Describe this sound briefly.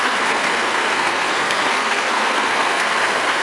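River water flowing steadily, a constant rushing babble with no breaks.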